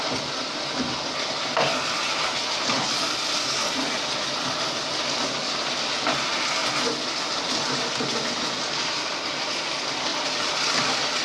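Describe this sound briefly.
Chicken halang-halang cooking in a pan on the stove, with a steady sizzle. A few sharp clicks of a utensil against the pan come through it.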